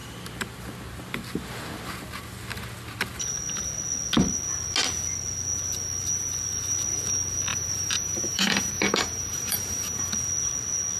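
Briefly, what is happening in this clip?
Hand tools clinking and knocking on the metal and plastic parts of a dismantled, rusty Shindaiwa 685 chainsaw: a few sharp strikes spread well apart.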